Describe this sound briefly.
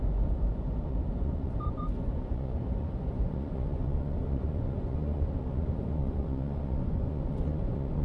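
Steady road and engine noise of a 1-ton truck cruising at highway speed, heard from inside the cab, strongest in the bass.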